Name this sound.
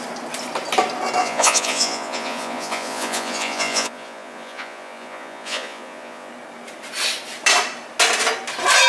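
kitchen sink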